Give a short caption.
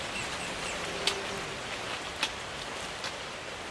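Small garden birds chirping in short series of high chirps over a steady hiss, with a few sharp clicks mixed in.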